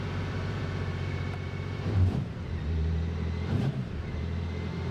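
Honda Gold Wing motorcycle engine idling steadily, with the throttle twisted briefly about two seconds in and again near four seconds, the engine note rising and falling each time.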